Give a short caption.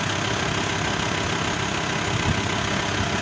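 Van engine idling close by.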